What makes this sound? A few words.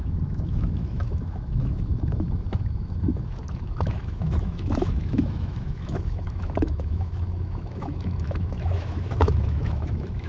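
jet ski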